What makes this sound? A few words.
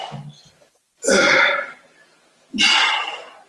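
breathing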